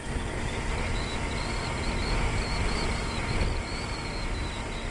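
Multiplex EasyStar's electric motor and pusher propeller whining steadily in flight, the pitch wavering slightly, heard from the onboard keyfob camera, with wind buffeting the microphone as a heavy rumble underneath.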